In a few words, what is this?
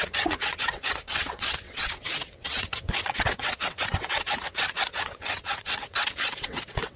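knife cutting cardboard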